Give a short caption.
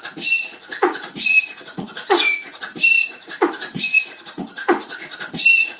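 Solo human beatboxing. It opens sparse and slow, with a few separate mouth sounds.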